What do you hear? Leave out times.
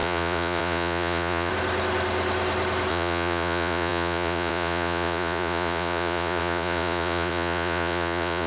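Detroit Diesel 12V92TA twin-turbo two-stroke V12 diesel idling steadily and evenly after a cold start at about 1 °C without glow plugs or any cold-start aid.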